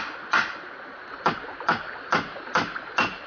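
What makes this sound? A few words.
chopping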